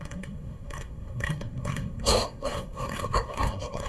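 Computer mouse scroll wheel clicking in quick, uneven runs as a long text file is scrolled, over a steady low hum, with a brief louder hiss about two seconds in.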